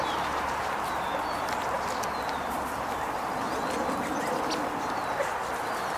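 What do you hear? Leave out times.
California quail and sparrows feeding, with scattered short chirps and soft fowl-like clucking calls, a few sharp taps of beaks pecking seed off the wooden table, over a steady background rush.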